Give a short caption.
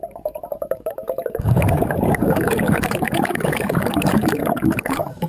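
A scuba diver's regulator breathing heard underwater.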